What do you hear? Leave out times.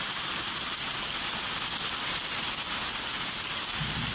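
Heavy rain pouring steadily in a downpour.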